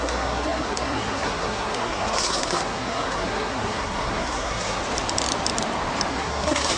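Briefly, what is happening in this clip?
Steady rush of a small, shallow river. Over it come short, intermittent runs of ticking from a spinning reel being cranked as a hooked trout is played.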